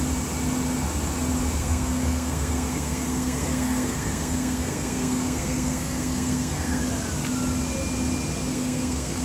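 Interior of a Siemens S200 light rail car under way: a steady low rumble with a low tone that pulses on and off about one and a half times a second. Over it, an electric drive whine falls in pitch twice, and a steady high tone sounds near the end.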